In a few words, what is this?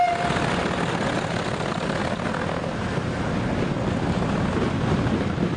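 diesel locomotive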